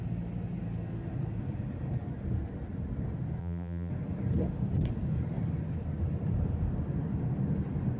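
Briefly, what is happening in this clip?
Car interior noise while driving slowly through town: a steady low engine and tyre rumble.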